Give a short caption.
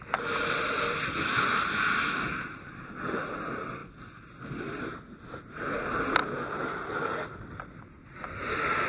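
Fire hose nozzle spraying water onto a burning car.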